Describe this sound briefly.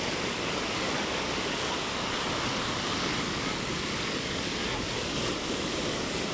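Heavy surf from a hurricane swell breaking and washing up the beach, a steady rushing noise, with wind on the microphone.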